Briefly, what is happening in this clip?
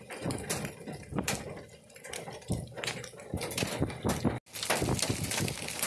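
Indistinct voices over a dense, irregular crackle of clicks and rustling.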